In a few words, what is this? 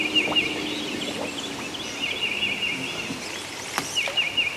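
bird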